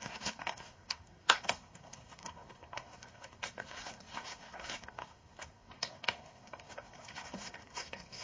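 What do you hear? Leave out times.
Ratchet wrench and socket clicking in irregular runs as the bolts of a 42RE transmission's oil pan are run down and tightened, with a few single sharper clicks and light metal taps.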